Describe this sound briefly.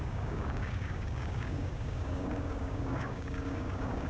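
Dirt bike engine running under way on a dirt trail. Its pitch slowly climbs and falls as the throttle changes.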